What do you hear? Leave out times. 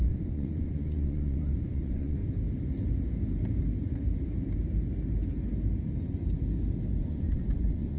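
Jet airliner cabin noise during the climb after takeoff: a steady low rumble of engines and airflow heard inside the cabin, with a faint steady whine above it.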